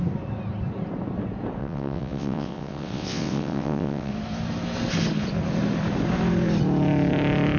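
Subaru Impreza rally car's engine running under load as it drives across grass, with three brief hisses along the way. Near the end the engine revs harder and grows louder as the car comes toward the listener.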